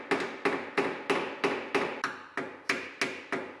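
Paintless dent repair: a small hammer striking a tap-down tool against a dent in a car door panel, tapping the ding back in. The taps are steady and even, about four a second, each ringing briefly.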